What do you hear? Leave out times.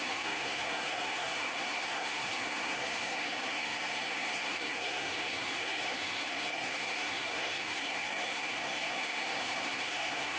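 CNC Tensilkut III milling machine running steadily as its spindle and end mill cut a wood composite blank, with no chip vacuum running.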